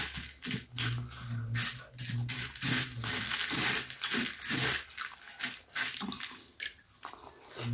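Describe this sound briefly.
Close-miked chewing and crunching of puffed rice (muri) mixed with chicken curry, with wet mouth sounds.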